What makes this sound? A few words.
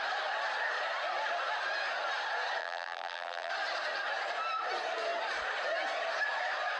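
laughter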